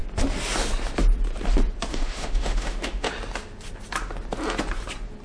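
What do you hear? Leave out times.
Handling noises of a gaming-chair backrest being fitted onto the seat's metal side brackets: irregular knocks, clicks and rustles of the plastic and padded upholstery being pushed and shifted into line.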